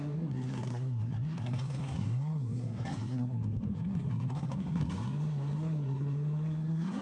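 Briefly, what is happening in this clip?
Rock bouncer buggy's engine revving hard, its pitch rising and falling over and over as it is throttled up a steep dirt hill under load.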